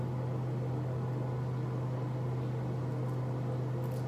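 Bathroom ceiling exhaust fan running with a steady low hum.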